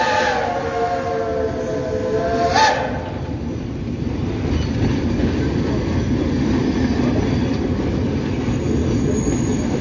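Steam whistle of a 1928 Shay locomotive blowing a steady tone that sags slightly in pitch and cuts off about two and a half seconds in. After that comes the steady rumble of the moving locomotive and its train.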